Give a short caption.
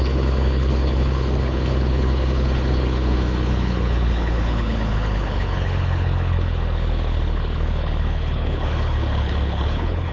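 The Peterbilt 379's CAT C15 diesel runs at raised revs.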